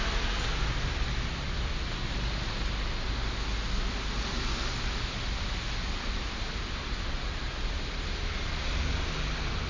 Zhonghua Rd., Taoyuan Dist., Taoyuan City - Walking in the rain on the road
Walking in the rain on the road, Traffic sound